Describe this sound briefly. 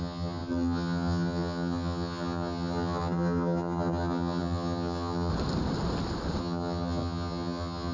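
Steady heavy rain falling on the street and porch during a thunderstorm.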